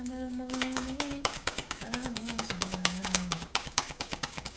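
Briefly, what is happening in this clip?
A deck of tarot cards being shuffled by hand, a quick steady run of card clicks and slaps.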